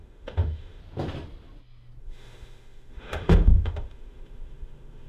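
A door shutting with a heavy thump about three seconds in, the loudest sound here; two lighter knocks come before it.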